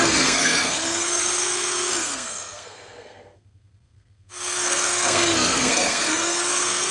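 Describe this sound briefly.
Drill running a bimetal hole saw, cutting holes through a wooden board in two runs, a short one and a longer one. The motor's whine sags in pitch several times as the saw teeth bite into the wood.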